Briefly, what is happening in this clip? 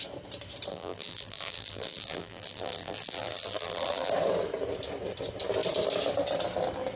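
Solid ice ball rolling and clattering over a tile floor as a dog noses it along, with sharp clicks of ice and claws on the tile.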